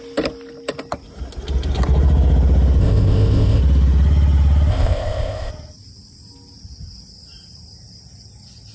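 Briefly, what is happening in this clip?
A steady high insect drone with scattered footsteps and small clicks.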